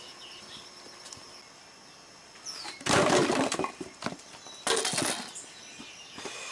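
Firewood dropped onto a pile of logs and branches: two loud crashes of wood on wood, about two and a half seconds in and again two seconds later. Steady insect chirping runs underneath.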